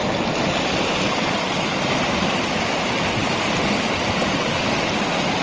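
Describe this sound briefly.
Steady rush of a small river's white-water run pouring over rocks into a pool, an unbroken noise with no pauses or changes.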